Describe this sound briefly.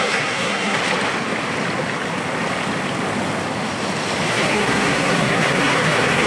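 Sea surf washing onto a rocky shore.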